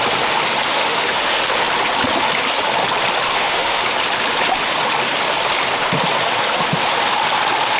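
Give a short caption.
Shallow forest stream running over rocks: a steady rush of water.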